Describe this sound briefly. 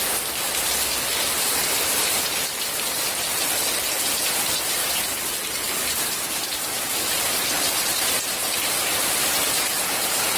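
Heavy rain falling on wet pavement, a steady, even hiss of dense drops.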